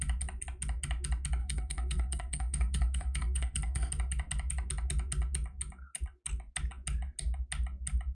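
A rapid, very even train of sharp clicks, about seven a second, over a low hum. The clicks start suddenly and grow sparser and break up after about six seconds.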